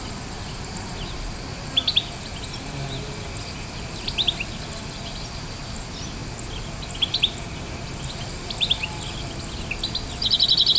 Mesa Vouni, Andros, Greece - Messa Vouni hillside
Just above the mountain village of Messa Vouni in the hot and still midday sun.